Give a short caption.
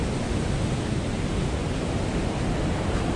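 Waterfall water rushing: a steady, unbroken wash of noise with a deep low rumble beneath it.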